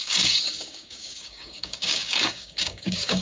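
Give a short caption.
A metal pencil tin being handled.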